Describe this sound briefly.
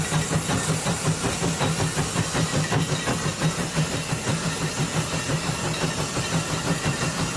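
Case steam traction engine working under load pulling a plough.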